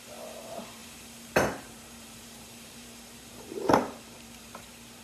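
Two sharp knocks, about two seconds apart, of kitchen jars and containers being picked up and set down on a counter; the second knock is the louder.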